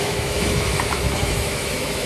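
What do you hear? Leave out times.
Steady low background rumble with a constant hum, and a few faint clicks as the scooter's rubber floor mat is handled.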